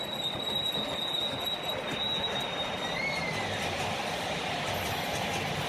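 Miniature ride-on railway train running along the track: a steady rolling rumble with a high wheel squeal that ends about two and a half seconds in with a short upward chirp. The rumble gets heavier in the second half.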